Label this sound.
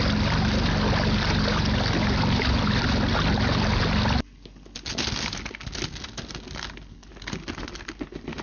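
plastic bag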